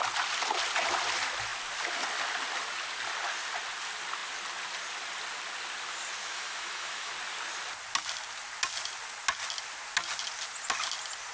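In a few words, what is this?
machete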